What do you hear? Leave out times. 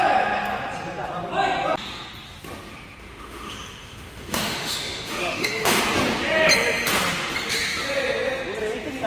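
Badminton doubles rallies: sharp repeated smacks of rackets striking the shuttlecock, with court shoes squeaking on the mat as the players lunge and turn.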